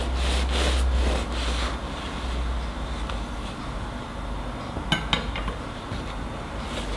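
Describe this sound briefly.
Kitchen knife cutting through the crust of a baked bread roll on a wooden board.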